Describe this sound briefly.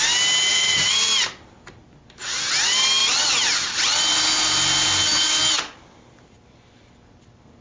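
Cordless drill boring through steel-cored stakes.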